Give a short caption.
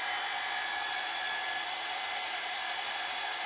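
A few small clicks and knocks.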